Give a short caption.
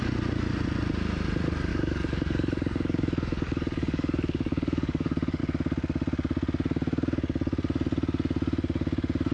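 Dirt bike engine running under way.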